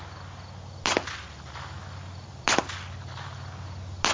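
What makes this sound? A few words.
pistol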